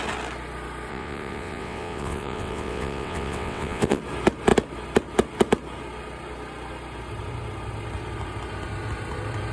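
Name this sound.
fireworks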